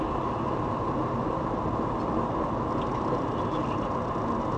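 Steady road and engine noise inside a moving car, picked up by a dashcam's built-in microphone.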